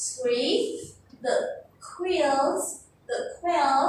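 Speech only: a voice talking in short phrases.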